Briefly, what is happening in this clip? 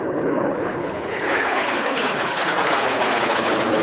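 TS-11 Iskra jet trainers' turbojets running steadily in a display flyby.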